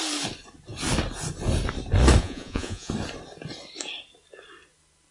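Soft, irregular rustling and breathy noises from a person close to the microphone, dying away about three and a half seconds in.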